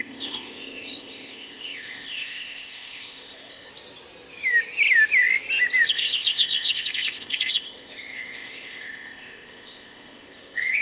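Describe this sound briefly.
Several wild birds singing and calling in turn: short chirps, fast trills and sharp down-slurred whistles. A faint steady hum runs underneath.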